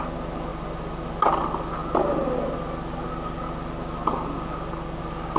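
Four short sharp knocks of a tennis ball being bounced on the clay court before a serve, the first the loudest, over a faint steady hum.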